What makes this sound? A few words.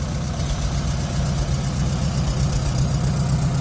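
tractor engine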